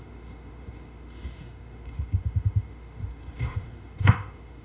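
Chef's knife slicing a red bell pepper into strips on a wooden cutting board: a quick run of light taps about two seconds in, then a few sharp knocks of the blade on the board near the end.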